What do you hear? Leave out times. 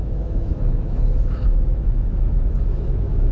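Driving noise inside a Ford's cab: a steady low engine and road rumble.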